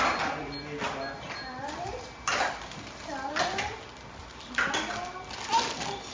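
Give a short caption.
A toddler babbling in short wordless bursts, with several sharp taps or clatters among them as small hands handle a changing pad.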